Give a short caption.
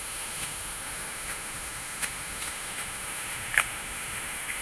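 Feet wading and splashing through shallow muddy water, with many small splashes.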